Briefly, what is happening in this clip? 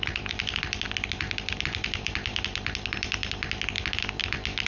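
Fast, continuous typing on a Dots87 mechanical keyboard with Y1 switches on a polycarbonate plate, under GMK Oblivion doubleshot ABS keycaps.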